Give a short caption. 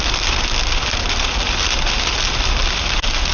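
Heavy rain hitting the windshield and roof of a 2010 Toyota Camry at highway speed, heard from inside the cabin, over a steady low rumble of tyres on the wet road. The rumble swells briefly a few times.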